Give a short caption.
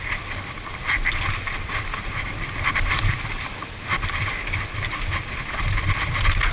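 Mountain bike rolling fast down a rocky dirt trail: uneven tyre rumble and rattling with scattered knocks as it goes over rocks, and wind on the microphone. One sharp knock.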